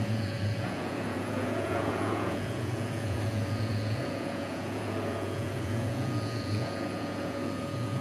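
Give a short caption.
Hoover Breeze Pets bagless cylinder vacuum cleaner running steadily at full suction, its floor head pushed over carpet: a constant rush of air with a steady motor whine.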